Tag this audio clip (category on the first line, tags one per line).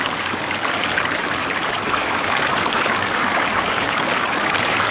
Soundscapes > Nature
Bubbles
Flowing
River
splash
Water